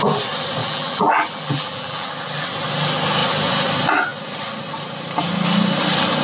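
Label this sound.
frying food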